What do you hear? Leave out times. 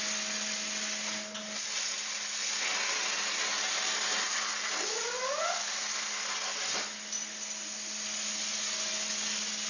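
ArcDroid CNC plasma cutter cutting 16-gauge sheet steel at 30 amps. A steady hum comes first.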